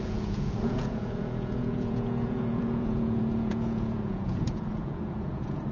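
Stage 3 JB4-tuned BMW M4's twin-turbo inline-six under power, heard from inside the cabin: a steady engine note that climbs slightly about half a second in, holds, then falls away near the end. A short whoosh opens it.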